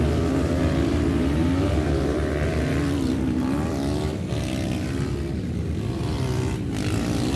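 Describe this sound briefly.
Dirt bike engines on a motocross track, revving up and down over and over as the riders work the throttle, the pitch rising and falling continuously.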